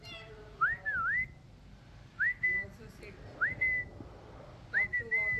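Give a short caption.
A series of five clear whistles, each a quick upward swoop that settles on a steady high note.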